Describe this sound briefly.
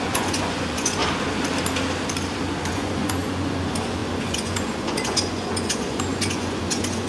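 Hydraulic excavators' diesel engines running steadily, with clattering clicks of rock and sand being loaded into steel dump-truck beds.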